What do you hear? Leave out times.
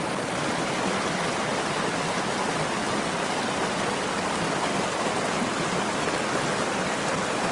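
A rushing mountain creek.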